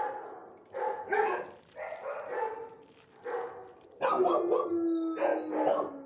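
Shelter dogs barking repeatedly in a kennel block, with one long, drawn-out howl-like note about four seconds in.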